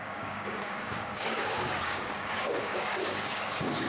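A person walking up to and getting onto a parked motorcycle: quiet at first, then soft shuffling and rustling from about one and a half seconds in, with a couple of faint knocks.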